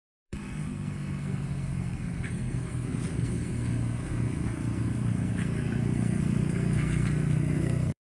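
A motor vehicle engine running with a steady low hum that grows a little louder toward the end, with a few light clicks over it. The sound cuts out completely for the first half-second and again briefly just before the end.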